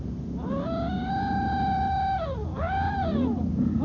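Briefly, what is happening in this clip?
Dinosaur puppet's creature call effect: long, howling cries that rise, hold and fall in pitch.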